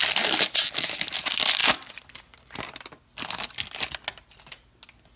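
Foil wrapper of a 2019 Topps Series 1 baseball card pack being torn open and crinkled, loud for about two seconds, then a few softer scattered crinkles.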